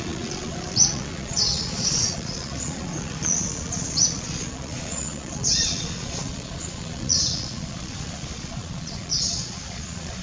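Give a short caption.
Small birds chirping.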